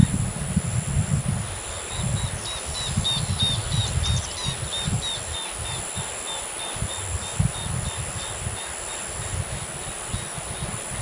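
Outdoor grassland ambience: wind buffeting the microphone in gusts, strongest at the start. A bird calls a run of short chirps, about four a second, that fades out in the middle. A steady high insect drone sits under it all.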